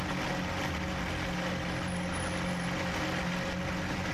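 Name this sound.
car engine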